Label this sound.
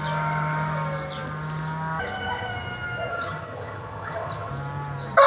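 rooster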